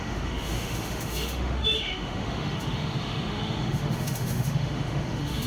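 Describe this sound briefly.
Electric arc welding of a stainless-steel tube frame: short crackling tack welds, heard over a steady low hum and street traffic with occasional horn toots.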